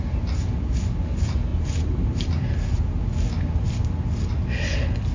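A small edge brush scratching through hair along the hairline in short, soft strokes, about two a second and unevenly spaced.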